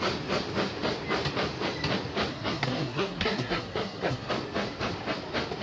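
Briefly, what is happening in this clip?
Steam locomotive exhaust chuffing in a steady, rapid beat with a hiss of steam as it pulls its train away. The beats fade gradually as the train draws off.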